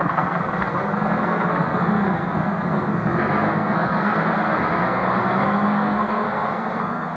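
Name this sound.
vehicle engine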